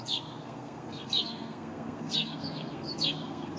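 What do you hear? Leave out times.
Songbird chirping: many short, sharp, high calls in quick irregular runs.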